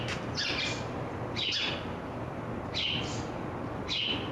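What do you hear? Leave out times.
Small bird chirping.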